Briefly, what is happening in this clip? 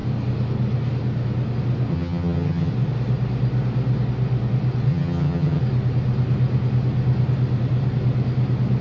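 Steady low hum of running machinery.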